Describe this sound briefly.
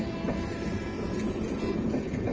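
Express train sleeper coaches rolling past close by, wheels clattering over the rail joints in a steady rhythm over a continuous rumble.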